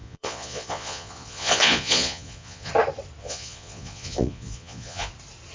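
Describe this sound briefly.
Irregular scraping and rubbing as rust and grime are cleaned out of a steering knuckle's wheel-hub bore by hand, with a few sharp knocks in between.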